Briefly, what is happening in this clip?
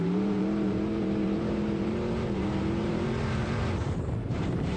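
Dirt-track hotmod race car's engine running at racing speed, heard onboard. Its pitch falls as the driver lifts for the turns and climbs again on the straights, several times.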